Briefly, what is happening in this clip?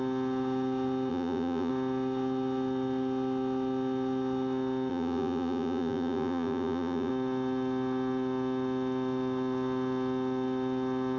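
X-8 flying wing's electric motor and pusher propeller running at a steady cruise throttle, heard from aboard: a loud, unchanging buzzing drone with many overtones.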